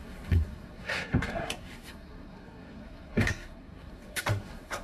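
Clunks and knocks from a fold-out table panel being pulled out of a low cabinet's front. The loudest knocks come about half a second in and near the middle, with lighter rattles between them.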